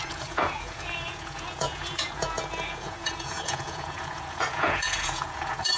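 A metal spoon stirs instant noodles in a stainless steel pot of simmering water, with a steady bubbling hiss and sharp clinks now and then as the spoon knocks the pot.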